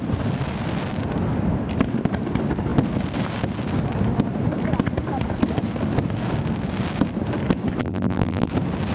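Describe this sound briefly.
Aerial firework shells going off in a dense barrage.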